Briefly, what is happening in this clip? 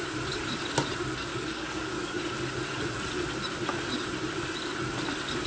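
Voron V2.4 CoreXY 3D printer running a fast print: steady whir of its cooling fans under the hum of the stepper motors driving the toolhead.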